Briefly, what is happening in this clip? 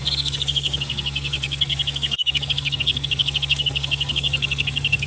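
Juvenile white-rumped shama singing in short phrases.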